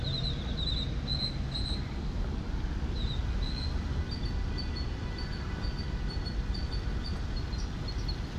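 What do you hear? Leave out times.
Birds chirping in runs of quick, high notes, over a steady low rumble.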